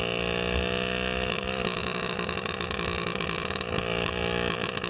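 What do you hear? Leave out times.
Racing kart engine heard from onboard at full race pace, its pitch climbing and dropping again and again as it accelerates out of corners and backs off into them.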